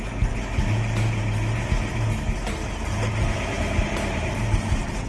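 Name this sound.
car engine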